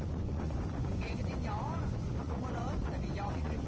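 Steady rush of wind and road noise in the open cockpit of a Mercedes-Benz SLK 350 AMG roadster driven with its roof down at highway speed, around 100 km/h, with a man's voice breaking in over it twice.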